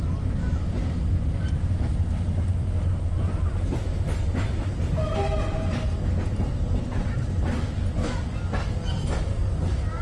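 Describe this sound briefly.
Passenger train running, heard inside the coach as a steady low rumble with scattered clicks of the wheels over the rails.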